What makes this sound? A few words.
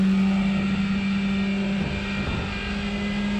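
motorcycle engine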